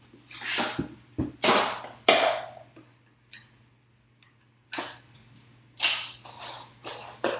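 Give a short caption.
Hands opening a sealed cardboard trading-card box: a run of irregular scrapes, rubs and swishes as the seal is cut and the box handled, with gaps between them. A faint low hum runs underneath.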